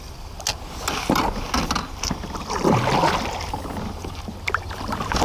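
A sharp click a little under half a second in, then scattered knocks and rustles of fishing gear and a paddle being handled on a plastic sit-on-top kayak.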